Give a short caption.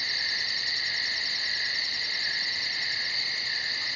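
Night woodland ambience: a steady, shrill chorus of insects.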